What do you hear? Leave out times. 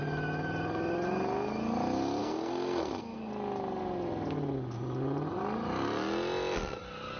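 Dodge Charger R/T's HEMI V8 doing a burnout with the rear tyres spinning on the pavement.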